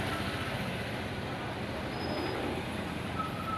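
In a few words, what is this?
vehicle engine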